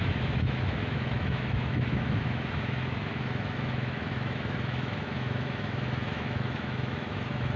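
Kolecer, wind-driven propellers on tall bamboo poles, spinning in strong wind and making a steady low hum that pulses evenly, over wind noise.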